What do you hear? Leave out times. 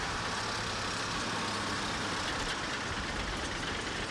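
Mercedes-Benz SK 3535 dump truck's V8 diesel engine running as the loaded 8x4 tipper drives across the site, with a steady rush of noise around it.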